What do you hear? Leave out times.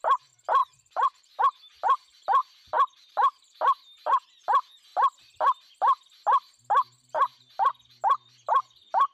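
White-breasted waterhen calling.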